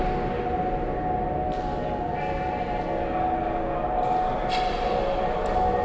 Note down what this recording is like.
Inside the center hall of the bridge. The sound of a mechanic installation by the artist group "Therapeutische Hörgruppe Köln" during the Brueckenmusik 2013. soundmap nrw - social ambiences, art spaces and topographic field recordings/